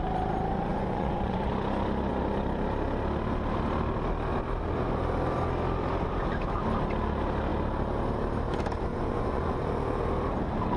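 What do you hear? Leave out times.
Go-kart engine heard from onboard at speed, running loudly throughout, its pitch rising and falling several times with the throttle.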